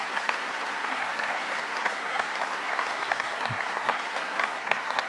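Audience applauding: many hands clapping in a steady, even patter.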